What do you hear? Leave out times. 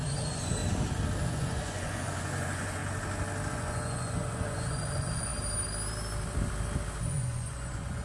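Kubota tracked combine harvester's diesel engine running steadily.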